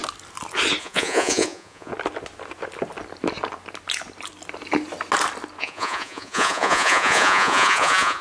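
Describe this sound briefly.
Close-miked chewing and crunching of crispy fried food, a Burger King fried chicken sandwich and onion rings.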